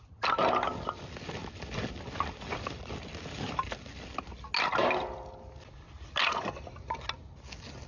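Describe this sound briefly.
Firewood sticks knocking and clunking against the inside of a perforated stainless-steel washing-machine drum, with a short metallic ring after the loudest knocks, about half a dozen sharp hits in all.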